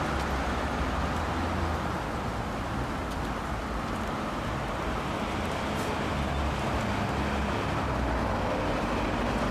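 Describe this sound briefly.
City street traffic.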